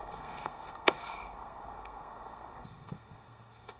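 Chef's knife cutting through a red onion onto a wooden cutting board: a soft knock, then one sharp knock of the blade hitting the board about a second in.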